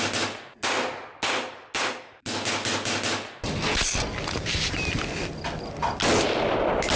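Suppressed AR rifle firing .223/5.56 in quick succession, about two shots a second, each a sharp crack with a short tail, through a .30-calibre suppressor. About three seconds in, the recording changes: a few louder shots over a steady loud noise.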